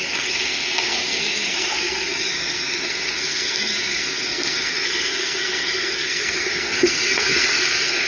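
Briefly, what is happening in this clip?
Eggplant pieces sizzling in oil and spiced masala in an aluminium pot.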